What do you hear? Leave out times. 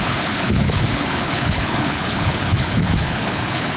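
Tropical cyclone wind with very heavy rain: a loud, steady rushing noise of wind-driven rain.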